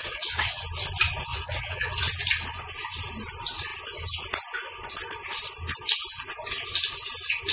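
Spoonfuls of sardine-and-egg batter frying in hot oil in a wok: a steady sizzle with dense fine crackling.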